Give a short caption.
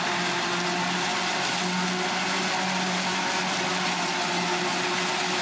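Krone BiG X 530 forage harvester chopping maize under load with a tractor running alongside: a steady, loud mechanical drone with a dense rushing hiss.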